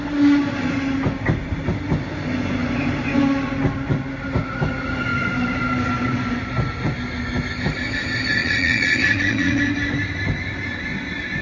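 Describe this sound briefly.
A DB Regio double-deck push-pull train with a class 146 electric locomotive draws in and rolls past the platform. A steady rumble builds, broken by sharp clicks from the wheels.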